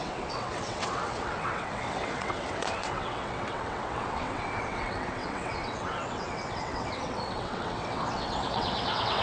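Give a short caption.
Outdoor woodland ambience with songbirds.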